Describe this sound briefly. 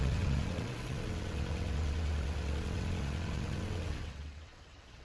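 Land Rover Series 3 2.25-litre four-cylinder petrol engine running just after a cold start.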